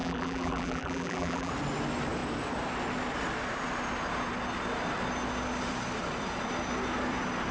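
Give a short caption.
Volvo 7900 LAH Hybrid articulated bus standing at a stop amid street noise, with a steady low hum and a thin high whine that rises and falls.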